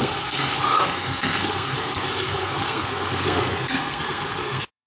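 Chopped okra frying in a steel kadai: a faint, steady sizzle with a few light clicks of a steel spatula against the pan as it is stirred. Cuts off to silence near the end.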